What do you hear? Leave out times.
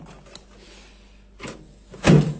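A few light knocks and rustles of handling.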